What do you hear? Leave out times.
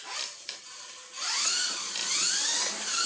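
Kyosho Mini-Z Readyset radio-controlled car's electric motor and gears whining as it drives laps of a small track.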